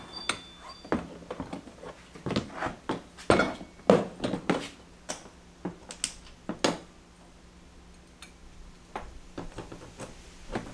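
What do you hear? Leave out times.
Hollow knocks and clatters of a plastic (poly) dump cart bed being handled and laid down on a concrete floor.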